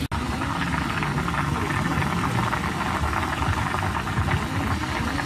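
Red broth boiling hard in a frying pan on a portable gas camping stove: a steady, dense bubbling with many small pops.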